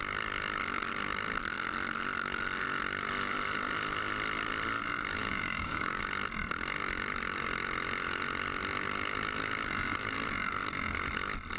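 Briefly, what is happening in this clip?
Go-kart engine heard from onboard the kart, running loud and steady, its pitch rising and falling over and over as the throttle is opened and eased through the corners.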